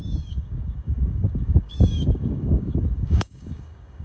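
A golf club strikes the ball on a tee shot with one sharp crack about three and a half seconds in. Before it, a bird calls twice, about two seconds apart, over a steady low wind rumble.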